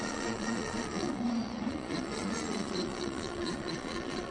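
Electric RC crawler's INJORA 550 brushed motor and geared drivetrain whining as it drives, its pitch easing down about a second in, then climbing again and holding steady.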